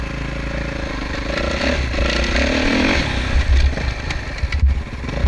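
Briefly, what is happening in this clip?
Kawasaki KX450F motocross bike's single-cylinder four-stroke engine running under its rider, heard from a helmet-mounted camera.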